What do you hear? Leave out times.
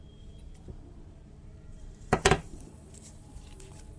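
Metal cable gland parts handled by hand: scattered clicks, taps and light scrapes.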